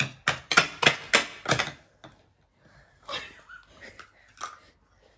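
A knife blade tapping an eggshell to crack it: quick sharp taps, about three a second, stopping about one and a half seconds in, then faint cracks and crackles as the shell is pried apart by hand.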